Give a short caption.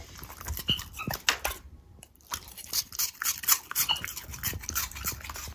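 Miniature schnauzer puppy chewing a piece of apple: a long run of crisp, quick crunches.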